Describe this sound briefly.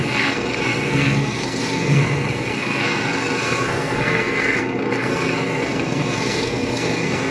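Wood lathe spinning a thin-walled maple lamp shade while a gouge cuts the inside, a steady scraping of tool on wood over a low hum.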